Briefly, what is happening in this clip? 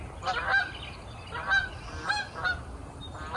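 Wild birds calling at sunrise, many short calls overlapping.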